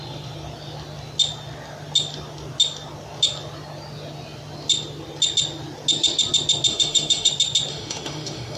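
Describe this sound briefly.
Buzzer of a homemade TSOP 1738 infrared receiver circuit giving short high-pitched beeps, each set off when the detector picks up the infrared signal from a TV remote's button press. Scattered single beeps come first.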